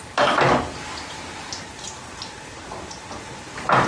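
Wooden spoon stirring chunky tomato-and-sausage sauce in a sauté pan: a short scrape about half a second in, then faint soft clicks and squishes from the stirring.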